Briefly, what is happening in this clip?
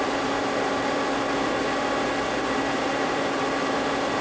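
Steady hum and hiss of a powered-up Mazak CNC lathe standing at idle, with one low steady tone under an even hiss.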